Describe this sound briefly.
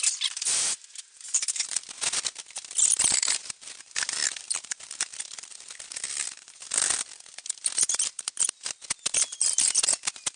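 Hands working clamps and plywood panels into place on a workbench: irregular clicks and knocks with short squeaks and scrapes of wood and metal.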